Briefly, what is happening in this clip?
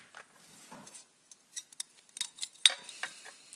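Metal hand tool prying and scraping inside the cast aluminum housing of a satellite dish LNB, giving irregular clicks, clinks and short metal-on-metal scrapes.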